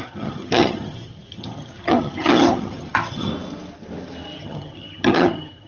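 Steel plate knocking and clanking against the metal grate of a gas stove as it is lifted off and set back down: a handful of sharp metallic knocks with brief ringing, the loudest about two and a half seconds in and another near the end.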